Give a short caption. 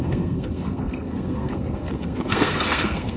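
Wind rumbling on the microphone over open-water ambience beside a kayak.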